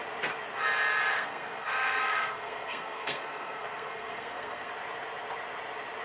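HO-scale diesel locomotive's sound decoder sounding two horn blasts through its small speaker, over the steady hum of the model train running. A couple of sharp clicks come before and after the blasts.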